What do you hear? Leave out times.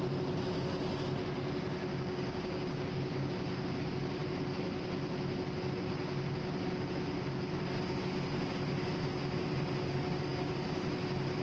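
Perkins 4006 750 kVA generator's six-cylinder diesel engine running steadily and loudly, with a constant hum over the engine noise. The engine is running with its injector timing set wrong.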